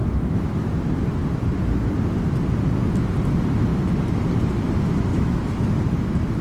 dry leaves during storm
the city, the country & me: march